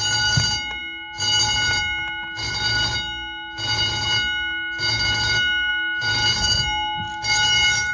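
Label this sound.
fire alarm bell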